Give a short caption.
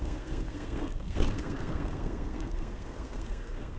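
Wind buffeting the microphone of a handlebar-mounted action camera as a fatbike rides over snow, mixed with the rolling noise of its fat tyres.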